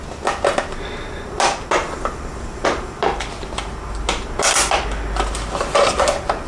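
Hard 3D-printed plastic fuselage parts clicking and knocking together as they are handled and slid into each other along their moulded rail: a scattering of sharp clicks, with a louder quick cluster a little past the middle.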